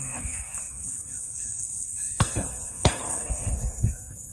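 Two gunshots from a nearby firearms range, a bit over half a second apart about two seconds in, then a softer shot about a second later. A steady high hiss sits under them.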